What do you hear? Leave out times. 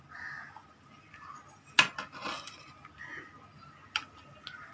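A steel ladle clinking against the pan and bowl while hot milk is ladled out and poured over cornflour and milk powder.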